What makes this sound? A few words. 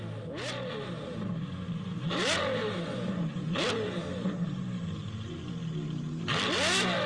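car engine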